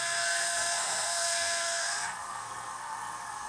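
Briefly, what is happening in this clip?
Jooltool sharpening machine running with an edge held against its spinning abrasive disc: a steady whine with a high grinding hiss.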